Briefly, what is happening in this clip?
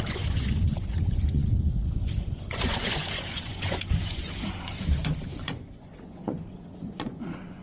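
Small fishing boat on the water: a low rumble of water and wind against the hull, with two louder rushes of splashing noise and scattered knocks and clicks on deck.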